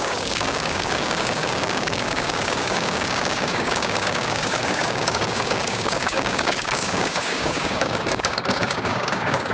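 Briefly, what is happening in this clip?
Bobsled running at speed down an ice track: a steady, loud rushing of the steel runners on the ice and the air going past.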